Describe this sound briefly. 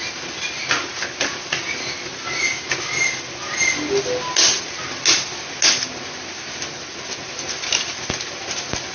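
Eggs being cracked open: a string of sharp taps and cracks on eggshells, the loudest coming in small clusters with quiet pauses between.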